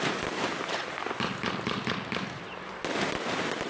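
Vuurwerktotal VOLT 'White Red Rebel' fireworks firing shots that burst into red and white stars. Sharp bangs come every fraction of a second with a dense crackle between them, and the loudest reports fall near the start and about three seconds in.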